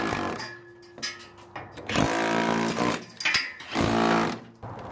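Milwaukee dual-purpose hammer drill running in hammer-only (chisel) mode, its flat chisel bit chipping out brick and mortar. It runs in three bursts: a short one at the start, then two longer ones in the middle.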